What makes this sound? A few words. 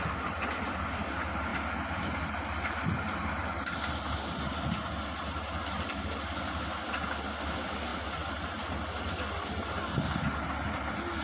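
combine harvester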